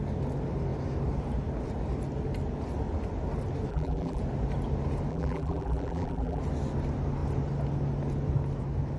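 Steady city traffic rumble with a low steady hum, and faint footfalls on concrete steps.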